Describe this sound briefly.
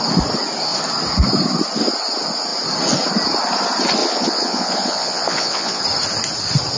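Steady, faint chorus of insects in a summer pasture, with scattered soft rustles and a few short knocks from the grass nearby.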